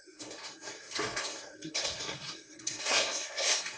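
Mustard seeds in hot groundnut oil in a kadai starting to crackle and sizzle, in irregular bursts that come every second or so and grow louder near the end. This is the tempering stage: the oil is hot enough for the seeds to begin popping.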